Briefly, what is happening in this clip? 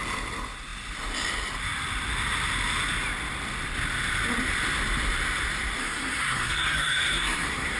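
Snowboard sliding and scraping over groomed snow.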